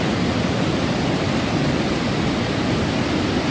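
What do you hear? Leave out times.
Steady, loud rush of the Triberg waterfalls' white water.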